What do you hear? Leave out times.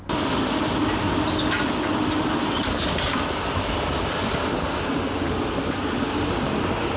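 Demolition excavator at work on a brick building.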